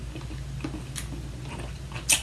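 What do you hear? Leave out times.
Close-up chewing of a sticky peanut-butter taffy candy (Mary Jane): faint, with a few wet mouth clicks and smacks.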